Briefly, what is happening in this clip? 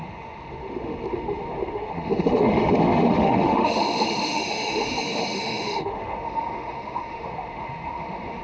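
Scuba diver breathing through a regulator underwater.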